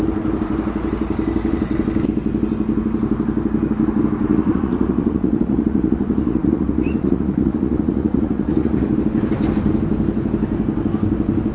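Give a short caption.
Sport motorcycle engine idling steadily, with no revving.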